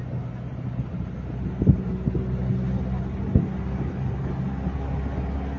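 Engine of the camera's vehicle running at a steady speed along the road, with two sharp knocks, about two and three and a half seconds in.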